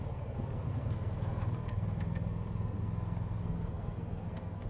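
Golf cart driving along a road, heard from on board: a steady low drone from its drivetrain, with a few light rattles.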